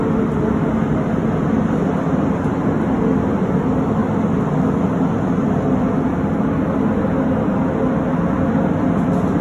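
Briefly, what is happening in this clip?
Spray booth's air-handling fans running: a loud, steady rush of moving air with a low hum under it.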